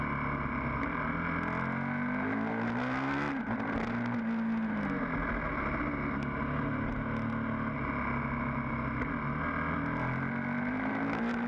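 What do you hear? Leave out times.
KTM 1290 Super Duke's big V-twin engine under hard riding, its note climbing and falling over and over as the throttle opens and closes, with a few sharp breaks where the pitch jumps.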